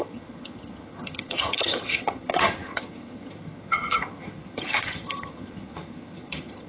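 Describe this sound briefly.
A few sparse, sharp clicks and snips of small hand tools as a thin hookup wire is cut to length.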